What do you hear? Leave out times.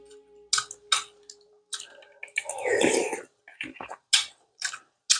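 Close-up eating sounds: spoon against a glass bowl of rice soaked in broth, and chewing and mouth smacks.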